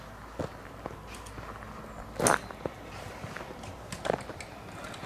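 Scattered knocks and scuffs, such as footsteps or gear being handled, with one louder scrape about two seconds in.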